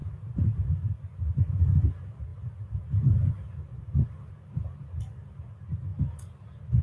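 A man picking up a glass and drinking water close to the microphone: irregular low, dull thumps and rumbles, about one or two a second.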